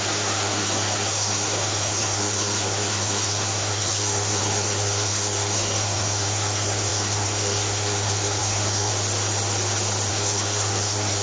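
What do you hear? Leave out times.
Steady drone of a WC-130J Hercules's turboprop engines and propellers, heard inside the cockpit, with a strong low hum under a constant rushing noise.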